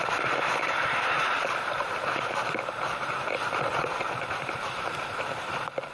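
Riding noise from a bicycle in light rain: a steady hiss of tyres on the wet road and rushing air, with scattered small ticks.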